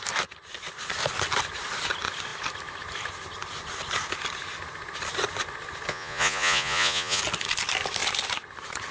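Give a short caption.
A small cardboard box being opened and its contents handled: cardboard and plastic blister packs crinkling and rustling.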